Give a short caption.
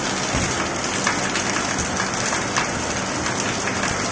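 Steady rain falling on hard surfaces: a constant hiss dotted with the ticks of individual drops.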